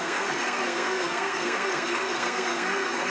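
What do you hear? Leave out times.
Blendtec Total Blender's 3 hp direct-drive motor running its ice-crush cycle, the blade grinding ice cubes into slush.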